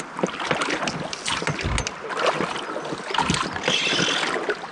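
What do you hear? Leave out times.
Water lapping and slapping against the hull of a drift boat.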